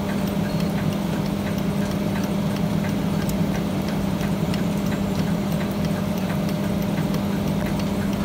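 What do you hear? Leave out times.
Antique brass four-glass oval regulator mantel clock ticking: a faint, steady, even tick of the running movement.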